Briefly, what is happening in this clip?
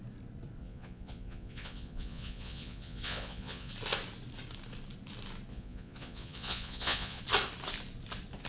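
Hockey card packs being opened and sorted by hand.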